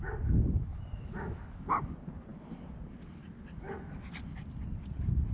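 Yorkshire terrier giving about five short, high-pitched yips and barks spread over several seconds, the loudest about two seconds in.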